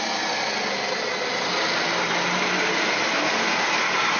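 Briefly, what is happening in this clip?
Model railway trains running on the layout.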